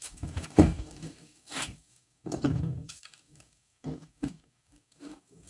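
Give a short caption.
Utility knife cutting a strip of double-sided golf grip tape by hand, with handling of the tape.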